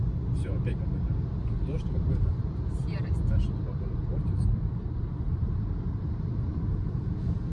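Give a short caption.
Steady low rumble of a car's road noise heard from inside the cabin, tyres running on wet pavement, with a few faint short sounds over it.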